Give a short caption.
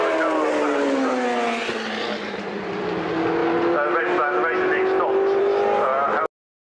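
Historic Formula One car engines running at high revs as cars pass.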